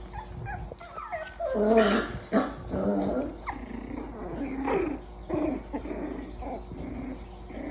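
Six-week-old Havanese puppies making small play growls and yips while they wrestle over toys. It is a string of short, wavering calls that starts about a second in and is loudest soon after.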